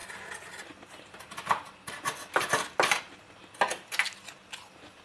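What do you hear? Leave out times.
Metal spoon scraping and scooping the frost built up in a freezer compartment.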